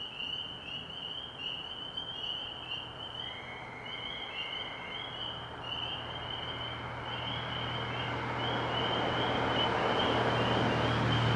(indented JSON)
{
  "title": "Downe, NJ, USA - toad road",
  "date": "2017-04-12 21:00:00",
  "description": "roadside recording featuring spring peepers and Fowler's toads",
  "latitude": "39.33",
  "longitude": "-75.08",
  "altitude": "22",
  "timezone": "America/New_York"
}